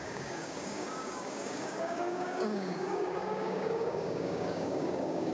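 Drop-tower ride's seat gondola coming down the tower to its base, with a loud, steady mechanical rumble.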